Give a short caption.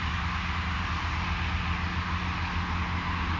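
Vintage Scania-Vabis bus's diesel engine pulling up a hill: a steady low rumble that holds its level.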